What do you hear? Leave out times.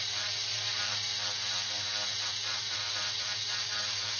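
Handheld rotary tool clicked on, spinning up to a steady whine as its small bit grinds against a thin frame part.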